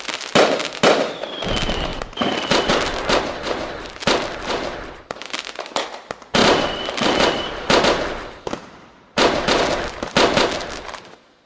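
Fireworks going off: a rapid string of bangs and crackling, with two short high whistles and strong bursts near the start, about halfway through and near the end. It stops shortly before the end.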